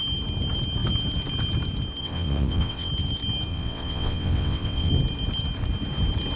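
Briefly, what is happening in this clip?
Handlebar trail bell on a mountain bike ringing continuously as it is shaken over the rough trail, with the rumble of tyres on dirt and wind on the microphone underneath.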